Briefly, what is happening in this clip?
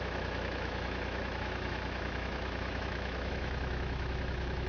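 A vehicle engine idling steadily close by.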